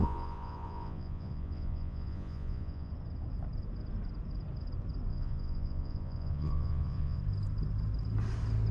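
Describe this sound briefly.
Street traffic rumble with an insect chirping in rapid, even pulses throughout.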